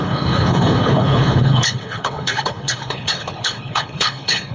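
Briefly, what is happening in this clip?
Metal masher clanking against a large flat griddle (tawa) while pav bhaji is mashed.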